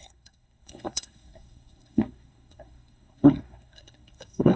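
Close-miked swallowing of water from a glass: four gulps about a second apart, the last two loudest.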